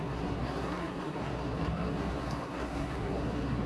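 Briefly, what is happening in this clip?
Sportfishing boat's engine running steadily under a constant wash of wind and water noise, with gusts buffeting the microphone now and then.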